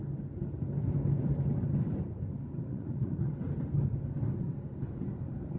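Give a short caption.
Steady road noise inside a car's cabin at highway speed: tyre rumble on asphalt with a low, even engine drone.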